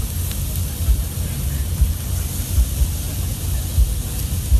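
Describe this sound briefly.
Jerk chicken sizzling with a steady hiss on a hot grill as it is basted with sauce, under a gusting low rumble of wind buffeting the microphone.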